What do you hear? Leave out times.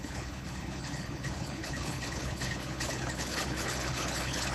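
Engine of a Severn Lamb Rio Grande miniature locomotive running with a steady low drone that grows louder as the train approaches and passes.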